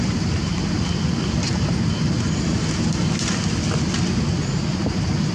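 Steady outdoor background noise: a low rumble with a high hiss over it, and a few short crackling clicks, the loudest about three seconds in.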